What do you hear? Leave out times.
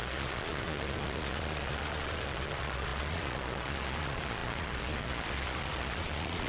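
Heavy wind rushing over the microphone of a Kawasaki Z250 ridden at about 120 to 140 km/h, with its parallel-twin engine running at high revs under the wind as the speed builds. The rush is loud and unbroken.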